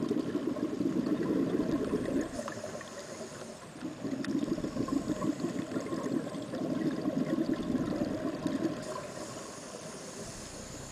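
A scuba diver breathing through a regulator, heard underwater: long rushes of exhaled bubbles alternate with a hissing inhale, about three breaths over the stretch.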